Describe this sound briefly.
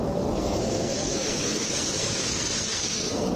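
Rushing water of a waterfall pool close to the microphone, loud and steady.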